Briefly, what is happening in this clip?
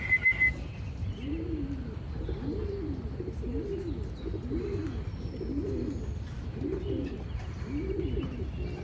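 Pigeons cooing.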